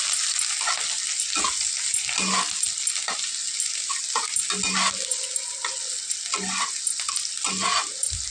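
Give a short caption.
Chopped onions frying in hot oil in a metal kadai, sizzling, while a steel spatula scrapes and knocks against the pan as they are stirred.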